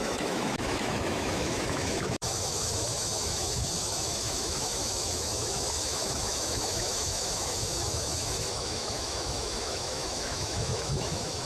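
Steady rush of shallow river water flowing, an even hiss, with a momentary gap about two seconds in where the sound cuts.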